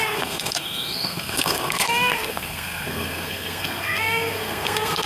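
A kitten meowing three times in short calls that rise and fall in pitch, with a few sharp clicks in between.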